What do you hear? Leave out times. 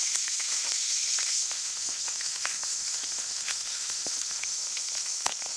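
Eggs frying in hot fat in a frying pan over a wood fire.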